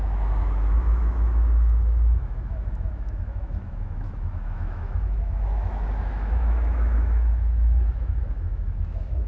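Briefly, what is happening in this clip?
Road traffic: a steady low rumble.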